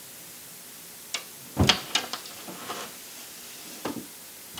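A hand and face pressed against window glass, bumping and rubbing on the pane: a thump a little under two seconds in among a few short knocks, then two more short knocks near the end.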